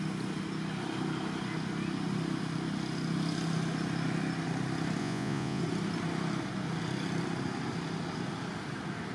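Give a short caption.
A motor vehicle engine running with a steady low hum.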